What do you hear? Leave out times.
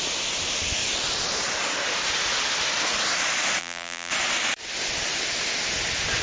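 Waterfall.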